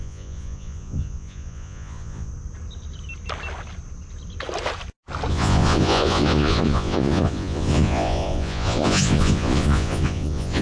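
A hooked smallmouth bass being brought alongside a pedal kayak and lifted aboard: splashing, thrashing and sharp knocks and rattles against the kayak, loud from about five seconds in after a quieter stretch of water and wind noise.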